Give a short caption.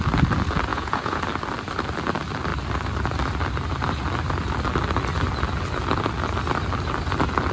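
Heavy rain falling on an open umbrella overhead: a dense, steady patter of drops drumming on the fabric.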